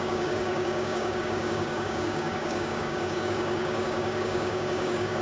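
1972 Weiler Matador lathe running with a steady hum while a flat hand file is stroked across the spinning workpiece, rounding off its sharp edges. Faint high ticks come about twice a second.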